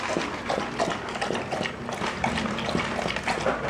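Golden retriever lapping water from a glass bowl: a run of short, wet laps, about two or three a second.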